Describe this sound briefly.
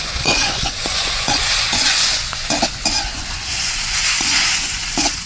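Food sizzling as it fries in a pan, with a steady hiss and frequent clicks and scrapes from a utensil stirring it against the pan.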